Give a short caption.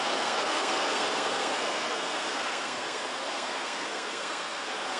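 Ocean surf breaking on the shore: a steady rush of water that swells and eases several times as waves come in.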